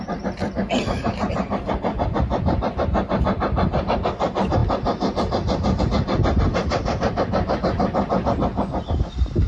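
Steam locomotive working towards the station with a rapid, even exhaust beat, about six chuffs a second, heard from a distance; the beat fades out near the end.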